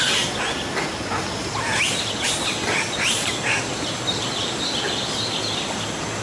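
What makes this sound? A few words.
bird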